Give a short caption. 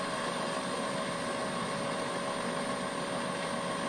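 Bridgeport milling machine's spindle running with a steady whine while a long twist drill is fed into a metal bar.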